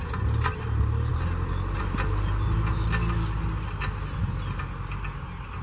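Kubota M6040SU tractor's diesel engine running steadily under load while pulling a disc plough through soil, with scattered sharp clicks and clanks from the plough. The sound eases slightly as the tractor moves away.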